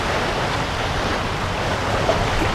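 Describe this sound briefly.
Choppy shallow water lapping and splashing close to the microphone, with wind noise.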